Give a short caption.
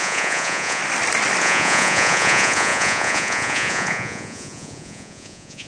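Wedding guests applauding steadily.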